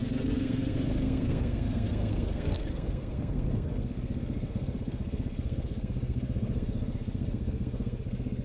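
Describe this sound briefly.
Dirt bike engines running.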